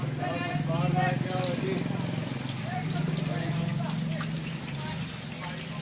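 Indistinct voices of people talking, over a steady low motor hum.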